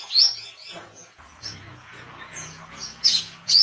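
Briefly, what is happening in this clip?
Male brown-throated sunbird (wiceh) singing.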